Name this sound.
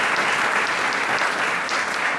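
applause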